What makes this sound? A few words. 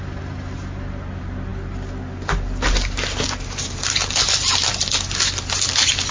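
card pack wrapper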